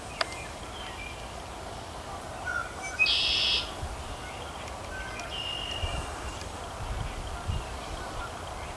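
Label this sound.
bird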